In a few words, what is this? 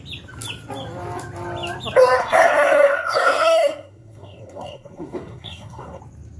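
rooster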